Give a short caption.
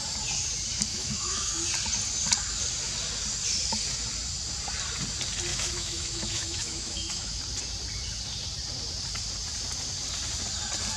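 Forest ambience: a steady high-pitched chorus of insects.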